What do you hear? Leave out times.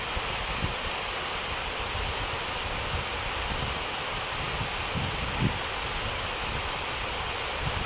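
Santō Ōtaki, a tall narrow waterfall on a rock face, giving a steady, even rush of falling water. An uneven low rumble runs beneath it.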